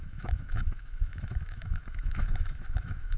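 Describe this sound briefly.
Mountain bike descending a wet dirt trail fast: wind buffeting the camera's microphone with a heavy rumble of tyres over the ground, a steady whirr, and frequent sharp rattles and knocks from the bike jolting over bumps.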